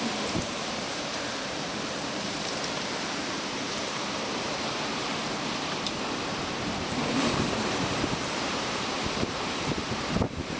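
Typhoon wind and heavy rain: a loud, steady rushing hiss that swells in a gust a little past halfway, with wind buffeting the microphone in low thumps near the end.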